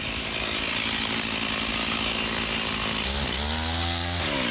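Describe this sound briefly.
Petrol chainsaw cutting into the base of a large standing tree.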